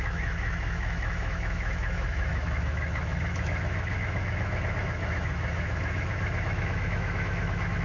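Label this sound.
diesel engine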